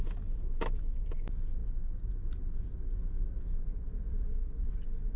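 Suzuki Jimny driving over a rough off-road trail: a steady low engine-and-road rumble with scattered knocks and rattles, the clearest a little under a second in and near the end.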